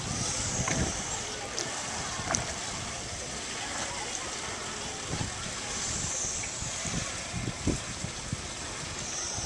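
Splashing from a swimmer's flutter kick at the pool surface, with irregular small splashes over a steady wash of water noise.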